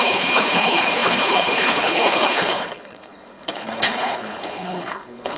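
An automatic coffee machine running with loud noise and a steady high whine, which cuts off suddenly about three seconds in. After that come a few light clicks and a low steady hum.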